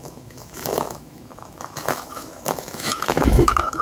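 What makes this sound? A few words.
footsteps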